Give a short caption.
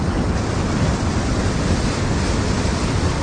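Rushing mountain river pouring over boulders and small cascades: a steady, loud rush of water.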